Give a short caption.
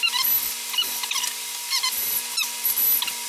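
Screwdriver backing out the steel bottom-cover screws of a laptop: a series of short, irregular squeaks and clicks, with brief high-pitched whines coming and going between them.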